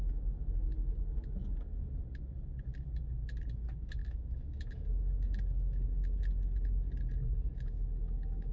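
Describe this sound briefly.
Car driving, a steady low rumble of road and engine noise.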